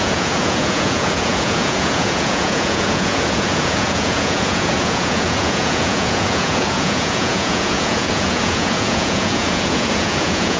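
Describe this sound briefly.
Steady rushing of water from a small waterfall and stream, an even hiss that goes on without a break.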